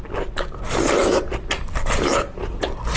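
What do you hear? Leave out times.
Close-miked biting and chewing of watermelon flesh near the rind, with crunching bites coming in irregular clusters.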